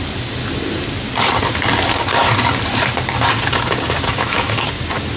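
Light clicks and rustles of a metal spoon scooping custard powder and tipping it into a glass bowl of milk, the loudest about one and a half seconds in.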